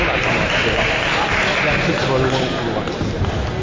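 Close rustle of a cloth towel rubbing across a face during the first couple of seconds, over a babble of voices in a large hall with scattered table tennis ball bounces.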